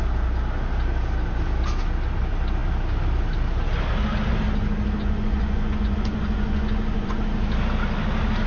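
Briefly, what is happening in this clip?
Tractor-trailer's diesel engine running at low revs inside the cab while the rig reverses slowly.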